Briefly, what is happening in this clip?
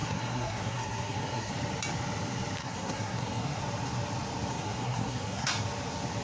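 Chili-garlic paste frying over high heat in a nonstick pan: a steady hiss under a constant background hum, with a few light clicks of the silicone spatula against the pan.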